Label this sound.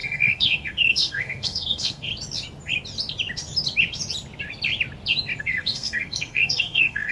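bird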